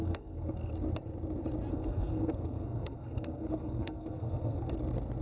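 Steady rumble of a recumbent trike rolling along cracked asphalt, heard from a camera mounted on the trike, with half a dozen sharp clicks at uneven intervals.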